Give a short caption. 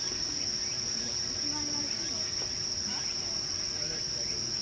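Steady high-pitched chorus of night-singing insects, an unbroken shrill drone.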